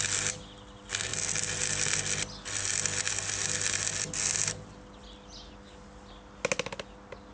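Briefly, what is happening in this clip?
Electric arc welding on a mower's steel axle bracket.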